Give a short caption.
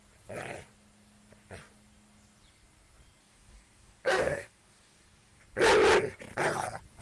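Dog barking.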